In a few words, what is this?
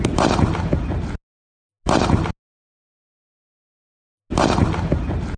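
cricket bat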